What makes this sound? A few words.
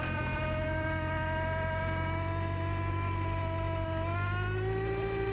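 car engine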